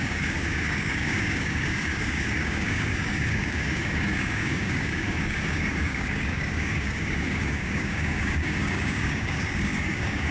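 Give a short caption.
Heavy rain pouring steadily onto a street and paving, a constant hiss with a low rumble underneath.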